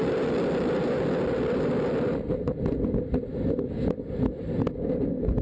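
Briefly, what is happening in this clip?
Antares rocket at lift-off, heard close to the pad.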